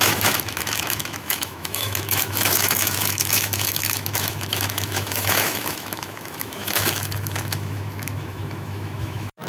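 Crinkling of a foil-lined plastic snack packet (Kurkure Masala Munch) being opened and handled, over a steady low hum. The crinkling breaks off abruptly about nine seconds in.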